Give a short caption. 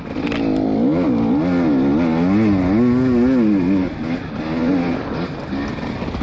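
KTM 300 EXC two-stroke single-cylinder dirt bike engine, revving up and down continuously under load over rough ground, with several brief dips as the throttle is rolled off.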